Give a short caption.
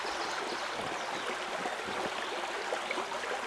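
Fast shallow water of a small taiga river running over a stony riffle: a steady, even rushing hiss.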